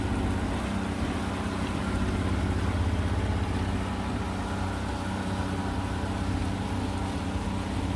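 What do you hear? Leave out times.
Outboard motor running steadily, driving a wooden boat through the water.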